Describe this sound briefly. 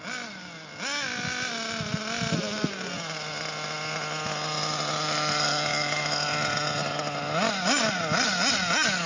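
Small glow-fuel (nitro) engine of a radio-controlled car running, its high whine rising and falling as it revs up and eases off.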